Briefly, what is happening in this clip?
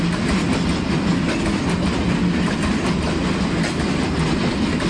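A freight train's loaded wagons rolling past close by at speed: a steady, loud rumble of steel wheels on rail, with frequent clicks over the rail joints.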